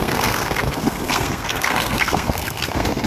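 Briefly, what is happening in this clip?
Strong wind buffeting the microphone as a dense low rumble, with irregular splashes and knocks from a small boat on floodwater.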